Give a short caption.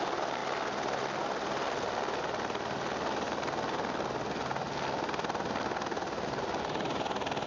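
Eurocopter Écureuil light helicopter close by, flying in with a water bucket slung beneath it and hovering low over a swimming pool: loud, steady rotor and engine noise.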